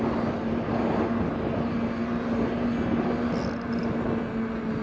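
Riding noise on an e-bike: wind rumbling over the microphone with a steady low hum that holds one pitch.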